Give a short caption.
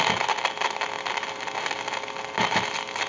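Crackling, hissing static with irregular sharp pops from a Northern Electric rotary telephone's F1 carbon granule transmitter, heard through the handset receiver on an amplified pickup over a faint steady amplifier hum.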